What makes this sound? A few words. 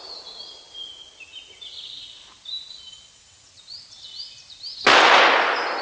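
gunshot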